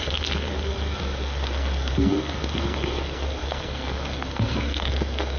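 Boiling water poured from a kettle down the side of a kazan onto frying beef and carrots, sizzling and crackling steadily as it meets the hot fat.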